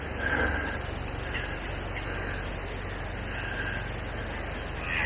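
A bird calling over and over, short calls coming roughly once a second, over a steady low rumble.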